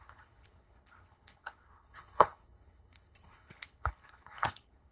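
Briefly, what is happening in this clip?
Gloved hands handling a phone's cardboard box insert and the phone, with scattered light taps, clicks and paper rustles.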